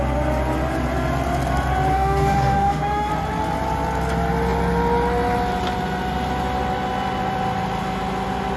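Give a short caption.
Case SR200 skid steer's diesel engine running under load while it drives a Himac 1,800 mm mulcher slasher hydraulically.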